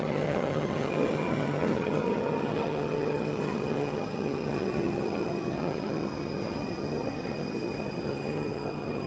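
U-Bahn train pulling into an underground station and braking to a stop. The motor whine falls steadily in pitch as the train slows, over a steady high whine and wheel noise.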